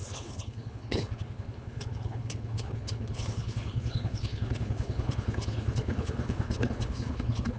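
Close-up eating sounds: many short wet clicks and smacks of chewing, with one sharper click about a second in, over a steady low rumble.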